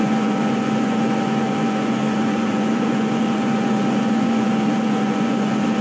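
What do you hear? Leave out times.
Steady machinery hum: a low drone with two fainter, higher whining tones above it, unchanging throughout.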